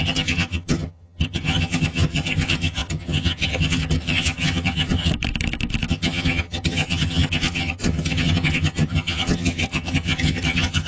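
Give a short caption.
Rapid, dense clicking and tapping in long runs, broken by a few brief pauses.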